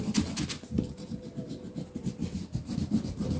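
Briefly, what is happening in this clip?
Yellow crayon rubbing back and forth on drawing paper as an area is coloured in.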